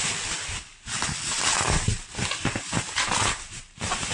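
Rustling and crinkling of packaging as items are pulled out of a parcel box, in irregular bursts with a short lull about a second in.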